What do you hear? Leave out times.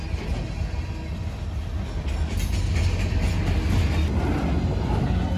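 Freight cars (tank cars and autorack cars) rolling past at close range: a steady low rumble of steel wheels on rail.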